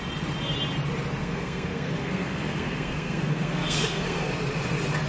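Steady road traffic noise, a low running hum of engines, with a brief hiss about four seconds in.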